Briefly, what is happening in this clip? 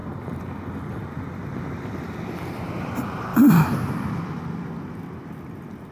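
Steady wind and road noise from riding a scooter, picked up by a helmet-mounted camera's microphone.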